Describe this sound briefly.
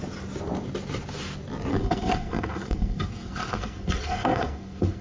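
Cardboard shipping box being opened by hand: a knife scraping along and cutting the packing tape, with tearing and a series of sharp knocks and thumps on the cardboard as the box and its flaps are handled.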